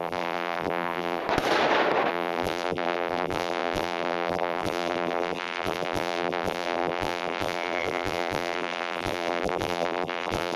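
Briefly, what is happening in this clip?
Many fireworks rockets and firecrackers going off at once: a dense, unbroken barrage of bangs and crackles over a continuous rumbling wash.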